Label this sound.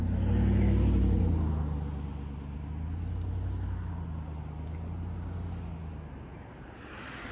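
road vehicle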